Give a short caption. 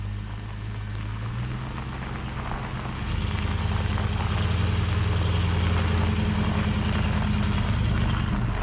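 Motorhome with a 7.4-litre Chevrolet 454 big-block V8 pulling away and driving past.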